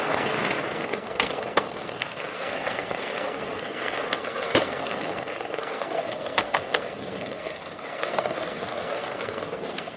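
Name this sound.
skateboard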